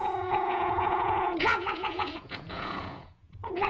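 A dog making long, drawn-out growling vocal calls. One held call lasts about three seconds and wavers in pitch partway through. After a short break, another starts near the end.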